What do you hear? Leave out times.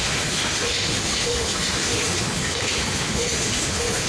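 Rain pattering steadily as scattered drops.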